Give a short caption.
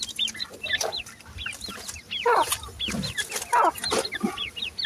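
Teetar (francolin) chicks peeping: a constant stream of thin, high, quickly falling cheeps.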